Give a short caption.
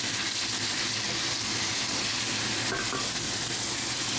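Onions and minced meat sizzling as they fry in a stainless steel pot, stirred with a wooden spatula that knocks against the pot now and then.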